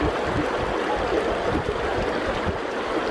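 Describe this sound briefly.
Shallow, rock-strewn fell stream flowing steadily over stones.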